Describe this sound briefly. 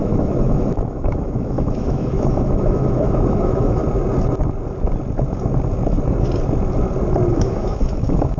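Mountain bike rolling along a dirt singletrack: a steady rumble of tyres and frame with wind buffeting the microphone.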